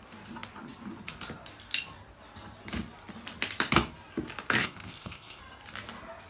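Cardboard packing box and its plastic wrap being cut with scissors and pulled open: a run of sharp snips, crinkles and scrapes, loudest in the middle.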